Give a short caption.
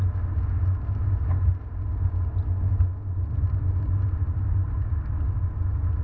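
Steady low rumble of a car's road and engine noise at highway speed, heard from inside the cabin.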